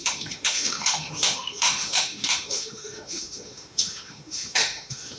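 Lemon water being poured from a steel pot through a plastic tea strainer into drinking glasses: a splashing trickle broken by many short clinks and knocks.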